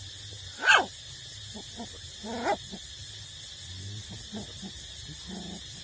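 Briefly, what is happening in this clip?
Young puppies yipping and whining in many short, pitched calls, with a few louder yelps.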